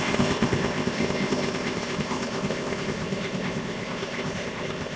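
Kaman K-MAX helicopter in flight: a steady, fast beat from its intermeshing rotors over the even hum of its turboshaft engine.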